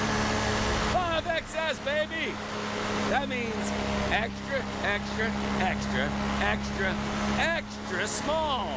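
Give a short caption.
Paramotor engine and propeller running in flight.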